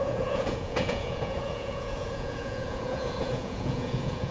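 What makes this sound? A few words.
train horn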